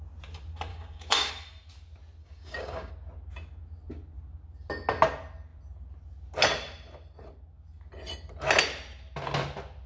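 Steel pipe clanking and knocking against a metal chop saw's vise and table as it is set in place and clamped: about six sharp metallic knocks with short ringing, among lighter clicks, over a steady low hum.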